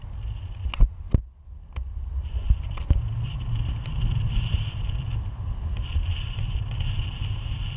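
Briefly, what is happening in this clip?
Wind rushing over the microphone of a camera held out from a flying tandem paraglider: a steady, rough buffeting with a fainter hiss above it, dropping away briefly a couple of times, with a few small knocks.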